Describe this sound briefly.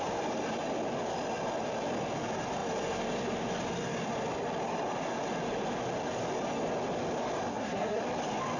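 Container freight train's flat wagons rolling past at speed, a steady loud rumble and clatter of wheels on the rails that holds unbroken as the long rake goes by.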